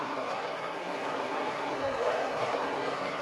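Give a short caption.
Diesel engine of a Kubota 75 hp tractor running steadily, heard from inside the closed cab.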